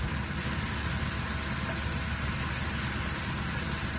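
Handheld rotary grinder running steadily, its burr grinding the ports of a Homelite Super XL-130 chainsaw cylinder.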